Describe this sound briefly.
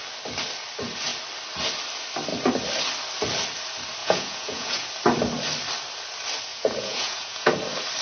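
Green peas and broccoli sizzling in hot oil in a frying pan, the sizzle growing louder.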